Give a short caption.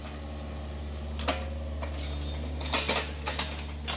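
Yanmar mini excavator's diesel engine running steadily under load, with scattered metallic clanks and knocks from the bucket and arm as it digs soil.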